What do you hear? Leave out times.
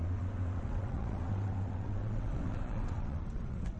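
Truck's diesel engine running steadily while driving, heard inside the cab as a low, even drone under road noise.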